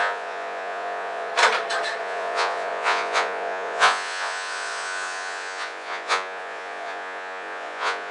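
Steady machinery hum in a locomotive cab, with a scatter of sharp clicks and knocks and a brief high hiss starting about three and a half seconds in.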